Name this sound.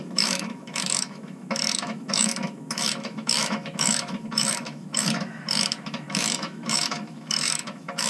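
ratchet wrench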